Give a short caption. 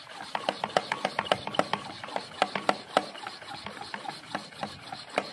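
Hand-pump pressure garden sprayer being pumped to build pressure in its tank.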